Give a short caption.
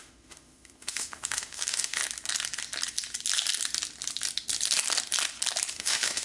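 Garbage Pail Kids Chrome trading-card pack wrapper crinkling and tearing as it is pulled open by hand.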